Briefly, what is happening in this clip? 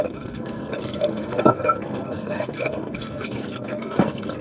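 Tap water running and splashing into a stainless steel sink while dishes are washed by hand, a glass bowl and a glass microwave turntable plate rinsed under the stream. Clinks and knocks of the dishes come in several bunches.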